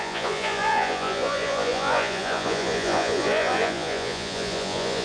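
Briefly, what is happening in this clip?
Several voices talking and calling out over one another.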